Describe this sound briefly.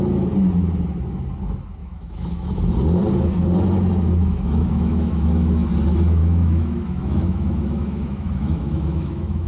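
Car engine running with a low rumble whose loudness swells and eases several times.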